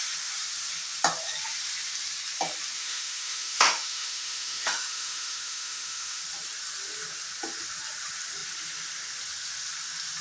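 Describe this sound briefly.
Bottle gourd and green chillies sizzling in oil in a non-stick kadai while a steel spoon stirs them, clicking and scraping against the pan many times.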